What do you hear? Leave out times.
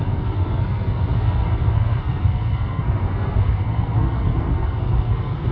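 Mi-17-type military transport helicopter running on the runway, engines and rotors turning steadily.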